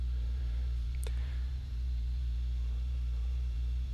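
Steady low electrical hum, with a faint click about a second in.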